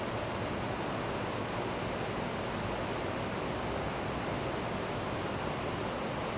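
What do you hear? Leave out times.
A steady, even hiss of room noise with no other sound.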